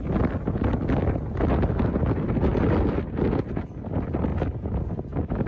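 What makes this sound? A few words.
wind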